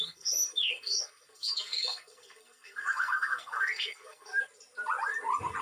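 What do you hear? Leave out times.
A white-rumped shama (murai batu) in its molt, singing freely from its covered cage. It gives varied whistled phrases, sliding notes and quick high chirps, repeated with short pauses between them.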